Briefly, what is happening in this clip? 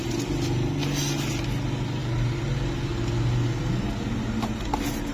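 Steady low mechanical drone of running machinery.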